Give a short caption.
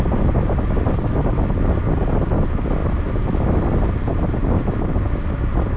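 Wind rumbling steadily on the microphone of a camera riding on a moving e-bike.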